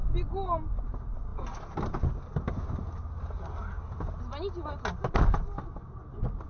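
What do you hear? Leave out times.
Car cabin sound with a low rumble, broken by several sharp knocks and clatters and by short voice exclamations.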